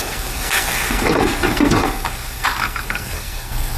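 A few soft, scattered knocks and clicks of objects being handled, over low room noise.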